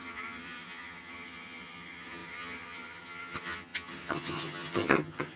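A honeybee buzzing in one steady tone, which stops about three and a half seconds in. Then come several sharp clicks and knocks of hands handling the plastic queen-marking tube and marker, the loudest about five seconds in.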